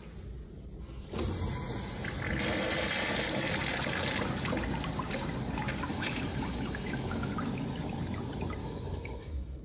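Sloan high-efficiency urinal flushing: the flush valve opens with a sudden rush of water about one and a half seconds in. The rush is loudest a second or two later, then tapers off as the water swirls down the drain, dying away near the end.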